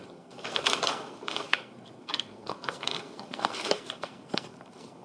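Crinkly treat pouch rustling and crackling as a hand reaches in and takes treats out, in an irregular string of crackles and small clicks.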